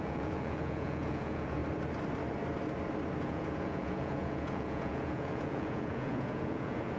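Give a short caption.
Cummins ISL diesel engine of a Gillig Phantom transit bus running, with a steady drone whose pitch shifts a few times.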